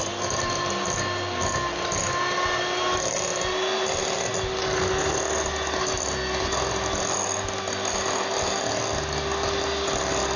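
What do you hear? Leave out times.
Electric hand mixer whisking cream cheese in a glass bowl.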